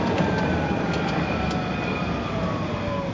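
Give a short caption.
2017 E-Z-GO RXV electric golf cart driving.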